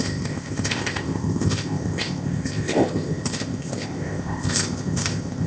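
Flat metal spatula stirring boiling bitter gourd pieces in a pan, with a few light clicks and scrapes against the pan over a steady low rumble.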